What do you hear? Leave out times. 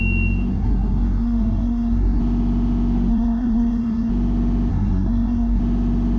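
Kubota KX033 mini excavator's 24-horsepower diesel engine running, its note shifting several times as the boom and arm are worked on the hydraulics.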